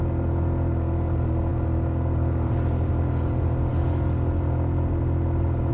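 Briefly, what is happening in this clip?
Engine of a motor vehicle running steadily while towing bicycles uphill on ropes.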